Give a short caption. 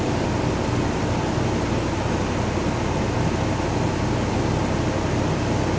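Steady background hiss with a low hum underneath, unchanging throughout: the recording's room noise.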